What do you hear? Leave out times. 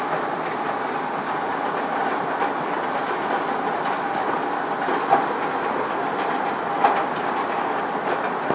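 Hail falling steadily: a dense, continuous clatter of hailstones, with a few louder single hits standing out.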